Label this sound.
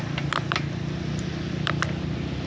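motorcycle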